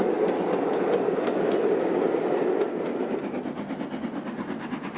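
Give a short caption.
Steam locomotives hauling trains past at speed, with a continuous clatter of exhaust beats and wheels over rail joints.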